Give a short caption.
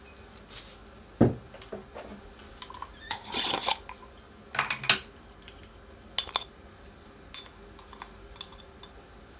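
Scattered clinks and knocks of tableware and a glass bottle being handled and set down on a table.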